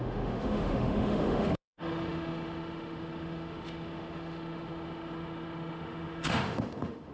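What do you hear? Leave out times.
Two single gunshots.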